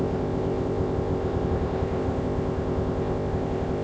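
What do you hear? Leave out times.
Light aircraft's engine and propeller droning steadily, heard from inside the cockpit in cruise flight.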